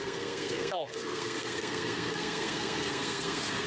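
Window-mounted centrifugal blower fan running steadily with a constant hum, growing louder near the end.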